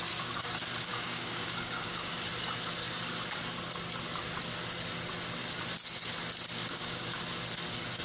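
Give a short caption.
A K'NEX ball machine running: balls click and rattle along the plastic tracks and around a big funnel, with irregular sharp clacks over a steady motor hum.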